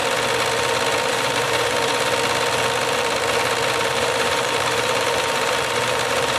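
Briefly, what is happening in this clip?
Film projector running: a steady mechanical whirr with a faint constant whine.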